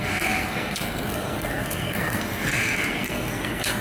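Eating by hand: fingers working chicken curry on a steel plate, then food taken into the mouth, with soft wet mouth and handling sounds and two sharp clicks, the louder one near the end.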